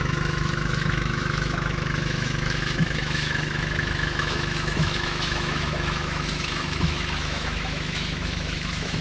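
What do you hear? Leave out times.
A steady low motor hum under a constant high hiss.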